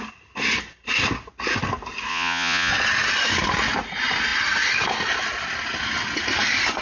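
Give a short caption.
60 lb combat robot's brushless drive motors and drivetrain running on concrete in short stop-start runs, the noise cutting off abruptly between bursts many times as it drives and turns.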